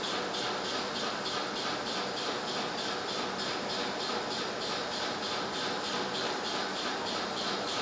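Steady hissing machine noise with faint steady hum tones and a fast, even pulse in the hiss, unchanging in level.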